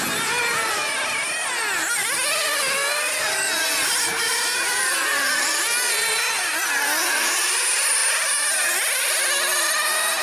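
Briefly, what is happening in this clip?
Several 1/8-scale nitro on-road RC cars racing, their small glow engines overlapping in high-pitched whines that keep rising and falling as each car accelerates and brakes around the track.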